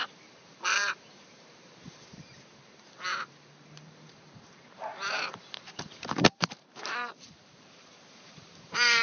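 Fledgling raven giving six short begging caws, a second or two apart. A single sharp knock of handling near the middle.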